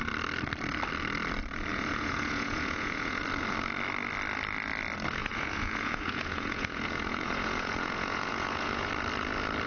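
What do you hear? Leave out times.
Go-kart's small single-cylinder engine running steadily at racing speed, heard up close from on board the kart.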